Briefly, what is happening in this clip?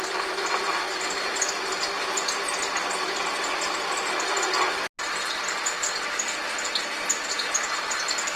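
Metal lathe running, with a twist drill boring out the centre of a metal wheel hub: a steady hiss with faint scattered high ticks.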